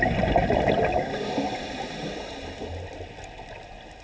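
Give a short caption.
Scuba diver breathing through a regulator underwater.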